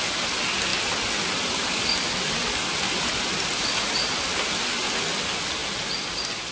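Steady rain hiss with scattered fine drop ticks and a few faint short high chirps, fading out near the end.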